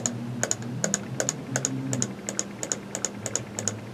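Computer keyboard keys tapped repeatedly in an even rhythm, about three strokes a second, each stroke a quick double click, over a faint low hum.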